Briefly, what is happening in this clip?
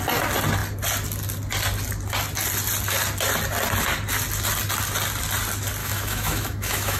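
Small plastic bags of screws and wall plugs crinkling as they are handled and pressed into the compartments of a plastic tool case, with scattered light clicks and taps throughout.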